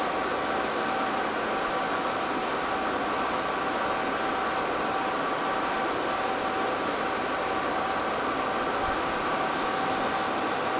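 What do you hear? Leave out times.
Steady, unbroken machine noise with a faint constant whine, typical of fire engines running their water pumps at high revs while hose and ladder streams spray.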